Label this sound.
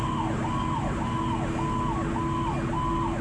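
fire engine siren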